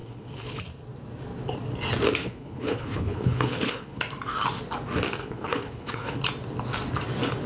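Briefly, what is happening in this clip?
Close-miked chewing and crunching of a candy apple, the red hard-candy coating and the apple flesh beneath it, with dense crackles and clicks throughout and two louder moments.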